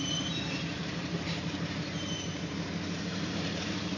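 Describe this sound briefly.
Freight train of covered goods wagons rolling past: a steady rumble of wheels on rails, with wavering high-pitched squeals from the wheels.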